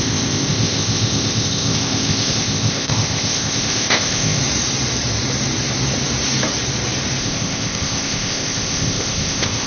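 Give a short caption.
Onions, garlic and tomato wedges sizzling in hot oil in a stainless steel pot while a wooden spoon stirs them, with occasional light clicks of the spoon against the pot.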